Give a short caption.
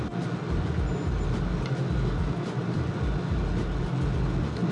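Steady low rumbling background noise with a faint hiss, with a few faint light clicks.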